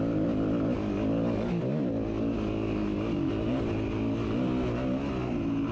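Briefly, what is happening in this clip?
Yamaha WR250F four-stroke single-cylinder dirt-bike engine under way on a trail.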